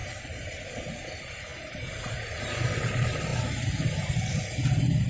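Road traffic passing close: engines of a light truck and several motorcycles going by, the low engine rumble swelling from about two and a half seconds in and loudest around four and a half seconds in before fading.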